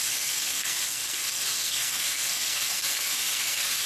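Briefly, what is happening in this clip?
Chicken pieces frying in olive oil and butter in a stainless steel pan, a steady sizzle as they brown.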